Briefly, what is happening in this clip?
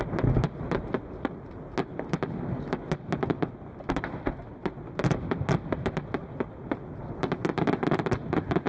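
Fireworks display.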